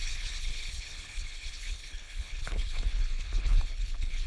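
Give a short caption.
Mountain bike riding over a trail covered in dry fallen leaves: tyres rustling through the leaves and the bike clicking and rattling over bumps, with wind rumbling on the microphone.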